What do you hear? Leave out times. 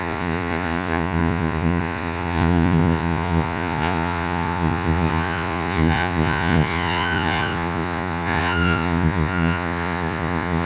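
Volvo wheeled excavator's diesel engine running under load as the hydraulic arm digs and dumps sand, with a few sharp knocks and thuds from the bucket and falling sand, and several short high-pitched squeals.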